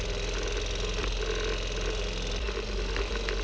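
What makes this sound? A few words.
motorcycle engine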